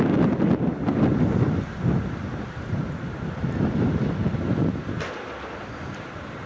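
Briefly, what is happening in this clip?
Construction-site noise of heavy machinery running, with wind gusting on the microphone in swells and a few sharp metallic knocks.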